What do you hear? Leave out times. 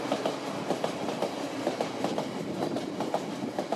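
A long freight train of loaded open box wagons rolling past, its wheels clattering over the rail joints in a steady clickety-clack.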